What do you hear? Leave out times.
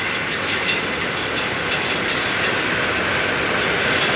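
Long freight train approaching: a steady rumble of wheels on rail that grows louder throughout.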